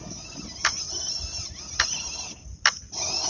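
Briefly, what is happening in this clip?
Stock electric motor and gears of an MN99S 1:12 RC crawler whining in on-and-off bursts as it is driven through mud, the pitch rising and falling with the throttle, with scattered sharp clicks.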